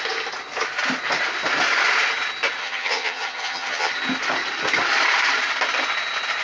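Continuous metallic clattering with irregular sharp clicks, from a Dillon 1050 progressive reloading press and its loose brass cases.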